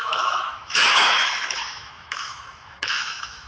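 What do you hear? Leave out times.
A basketball dribbled repeatedly on a hardwood gym floor: a run of sharp, irregular bounces, each ringing on in the hall's echo.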